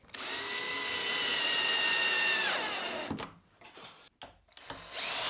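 Cordless drill-driver driving screws down through a mitre saw's base into the board beneath. It runs as a steady motor whine for about two and a half seconds, falling in pitch as it stops, then runs again briefly near the end.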